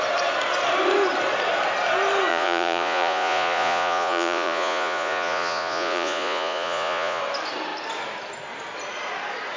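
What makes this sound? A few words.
basketball game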